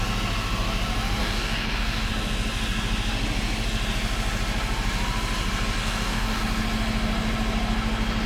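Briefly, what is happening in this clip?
Fire engine's motor running steadily, with a siren wailing slowly up and down in the background.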